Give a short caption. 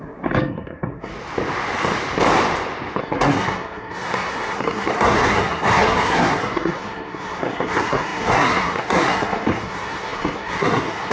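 Aerial firework shells bursting in a rapid, continuous barrage, bang after bang with no pause between them.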